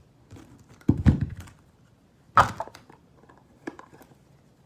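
Makeup product containers handled and set down: a dull thump about a second in, a sharp clack a second and a half later, then a few light clicks.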